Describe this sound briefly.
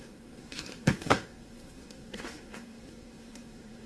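Hands handling a cardstock leaf and paper stem.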